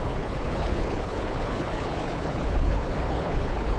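Flood-swollen river rushing over rocky rapids: a steady, unbroken rush of water.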